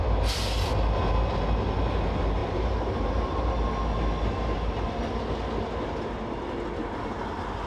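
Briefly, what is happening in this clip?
Several Norfolk Southern diesel-electric locomotives running light, with no cars, passing close by at about 25 mph: deep steady engine rumble with wheel and rail noise.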